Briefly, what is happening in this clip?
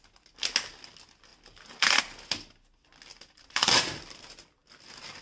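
Clear plastic bag crinkling and rustling in short bursts as it is pulled and worked off a toy by hand.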